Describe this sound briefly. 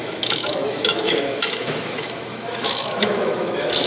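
Hand ratchet clicking in irregular runs as a wheel-bearing adjusting nut is run down onto a truck axle spindle, with sharp metal clinks of socket and nut.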